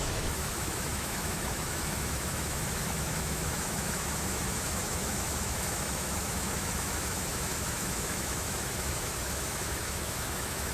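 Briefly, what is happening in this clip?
Small waterfall splashing over rocks into a pool: a steady rush of water.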